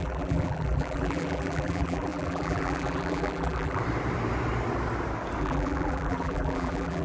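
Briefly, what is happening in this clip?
Outdoor city ambience: a steady hum of distant traffic.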